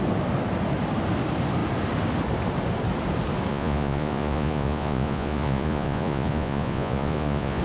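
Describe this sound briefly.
Rushing water of a mountain creek with small waterfalls, a steady loud rush.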